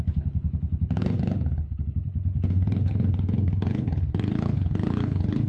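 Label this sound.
ATV engine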